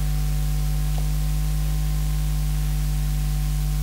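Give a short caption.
Steady electrical mains hum, a low drone with a stack of fainter higher overtones, unchanging throughout; no other sound stands out.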